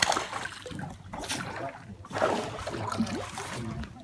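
Water splashing and sloshing below a pier, in irregular surges.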